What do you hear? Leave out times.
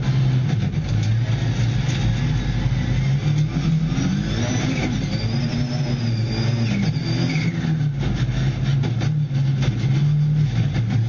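Rallycross Supercar's turbocharged four-cylinder engine heard from inside the cockpit under race load, its revs repeatedly climbing and dropping through gear changes and corners, with many sharp crackles and knocks over it.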